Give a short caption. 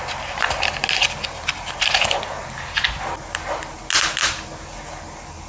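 Light clicks and rustles of a phone's packaging and accessories being handled, with a charger lifted out of its white plastic tray.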